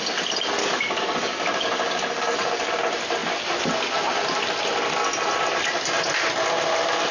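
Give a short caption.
Kitchen faucet running a thin stream of water into a stainless-steel sink: a steady splashing hiss, with a few sharp clicks.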